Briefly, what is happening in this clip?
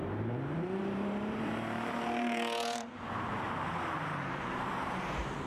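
Drift car's engine revving hard, its pitch climbing and dropping again and again with throttle and gear changes.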